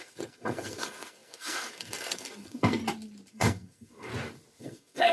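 Plastic snack packets rustling and crinkling as they are handled, broken by two sharp knocks, the louder one near the end.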